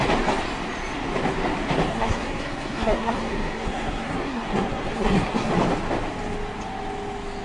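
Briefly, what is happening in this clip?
Running noise of a JR Central 313 series 5000 subseries electric train under way: steady rolling noise with irregular clacks of the wheels over the rails.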